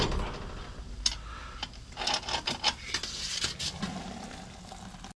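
Perforated aluminium boil basket full of cooked Dungeness crabs being lifted out of a stockpot on a stick: a knock as it is hooked, then scattered clanks and scrapes of metal against the pot. The sound cuts out for half a second near the end.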